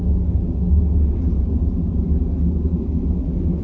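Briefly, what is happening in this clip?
Steady low rumble and hum of a cruise ship under way at sea, heard inside a small cabin bathroom.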